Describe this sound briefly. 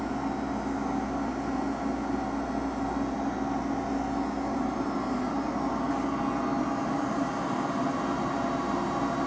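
Toolmex TUR630 CNC lathe running a short program, its main spindle drive turning at speed with a steady hum carrying several held tones.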